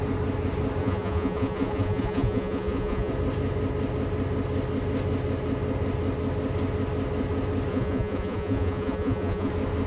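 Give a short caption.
Short-line freight train moving slowly: a diesel locomotive engine runs steadily while the freight cars roll with scattered light clicks.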